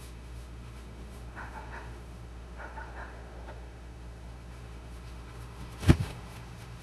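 A single sharp thump about six seconds in: a kicker's foot striking a football off a kickoff tee, the loudest sound here. Before it, a few faint short pitched sounds.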